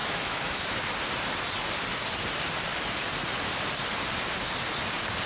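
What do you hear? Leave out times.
Steady rushing of river water.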